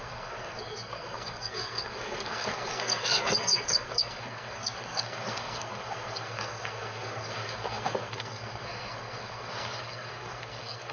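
Birds calling: a quick run of short high calls about three and a half seconds in, with a few more scattered after, over the steady wash of harbour water around moored boats and a low steady hum.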